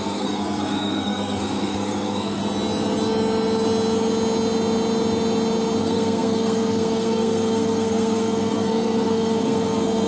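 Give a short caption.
Samsung Ecobubble WW80J5355MW front-loading washing machine on a spin-only cycle, its motor humming steadily.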